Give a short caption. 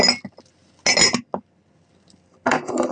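Ceramic mugs and a bowl clinking together as they are stacked. There are several sharp clinks with a brief ring.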